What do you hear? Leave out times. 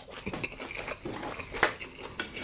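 Close-miked biting and chewing of a honey-glazed chicken drumstick: sticky, wet mouth sounds with crunching as meat is pulled off the bone.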